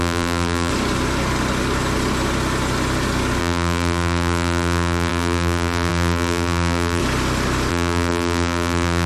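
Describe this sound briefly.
Woodland Mills HM122 portable bandsaw mill running steadily, its gas engine under load as the band blade saws through a poplar log.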